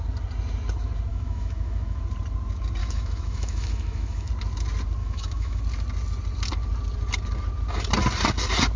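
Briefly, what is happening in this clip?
Steady low rumble inside a car cabin.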